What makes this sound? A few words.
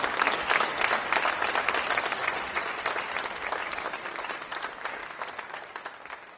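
applause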